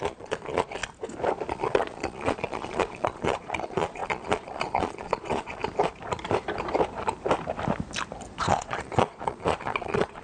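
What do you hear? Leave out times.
Close-miked chewing of pressed boiled pork slices (pyeonyuk) and seasoned dried radish strips (mumallaengi): wet, sticky mouth clicks and crunchy bites.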